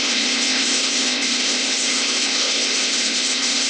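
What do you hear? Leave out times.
Vibratory Ulka pump of a Tria Baby (Saeco Baby) espresso machine buzzing steadily while it pushes water out through the open steam wand.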